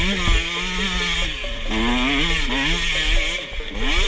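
Enduro dirt bike engine revving under load on a steep hill climb, its pitch rising and falling repeatedly as the throttle is worked, with a hiss of wind and dirt behind it.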